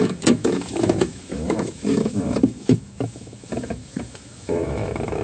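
Knocks, clicks and rustling of someone climbing into a Chevrolet Tavera through the open driver's door, with sharper knocks about half a second and three seconds in. A steady rushing noise runs for about a second near the end and stops suddenly.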